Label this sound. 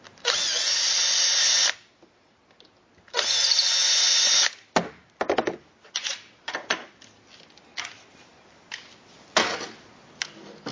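cordless drill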